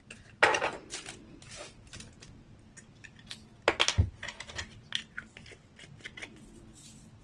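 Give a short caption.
Small round resin diamond-painting drills rattling as they are poured from a plastic drill tray into a little plastic container, with scattered clicks and taps of plastic being handled on the table.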